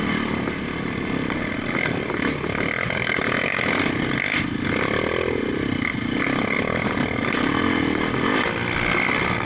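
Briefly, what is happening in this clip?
Motorcycle engine on a rough trail, its pitch rising and falling as it revs, with clattering and scraping from the bike over uneven ground.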